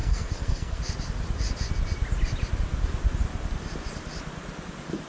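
Outdoor ambience: wind rumbling on the microphone, easing off about four and a half seconds in, with short high bird chirps repeating throughout and a brief thin high whistle near the end.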